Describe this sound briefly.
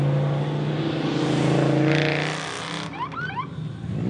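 Cars driving past one after another with their engines running.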